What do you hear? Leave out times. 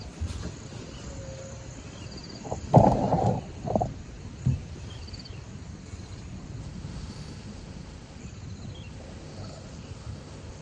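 Crickets and other insects chirring steadily, with scattered bird chirps and a low background rumble.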